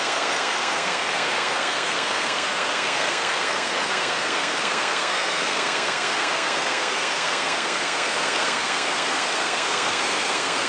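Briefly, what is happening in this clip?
Mountain stream rushing over rocks, a steady, unbroken rush of water.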